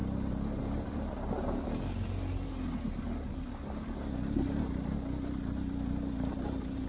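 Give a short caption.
Motorcycle engine running steadily under way, heard muffled with little but its low tones.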